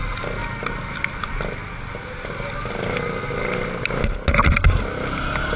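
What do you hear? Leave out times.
Sport motorcycle riding on a wet road, its engine and wind noise picked up by a helmet camera.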